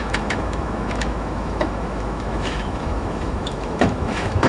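Plastic retaining clips of a Mercedes Vito's front grille clicking as the grille is worked loose by hand: scattered small clicks, then a louder cluster of snaps and knocks near the end.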